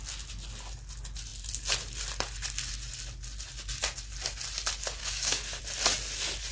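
Plastic bubble wrap crinkling and crackling in the hands as a small item is unwrapped, with irregular sharp crackles and tearing sounds throughout.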